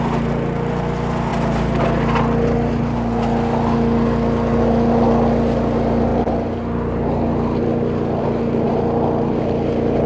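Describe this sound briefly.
Agri-Fab Mow-N-Vac leaf vacuum's engine and impeller running steadily with a constant hum while the remote hose sucks up dry leaves. A rushing hiss of air and leaves runs through the hose, with a few light clicks of debris going through.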